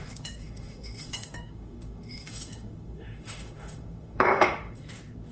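Light clinks and taps of a small bowl and serving spoon as crumbled bacon is tipped into a glass mixing bowl, then a louder knock about four seconds in as the small bowl is set down on the counter.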